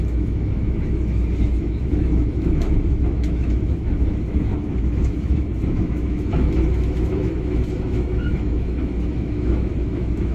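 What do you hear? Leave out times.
MTR Kwun Tong Line M-Train in motion, heard from inside the carriage: a steady rumble of wheels on rail and running gear, with a faint high tone above it, as the train runs between stations and into the platform.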